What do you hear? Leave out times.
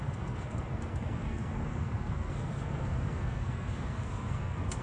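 Boat's outboard motor idling: a steady low rumble.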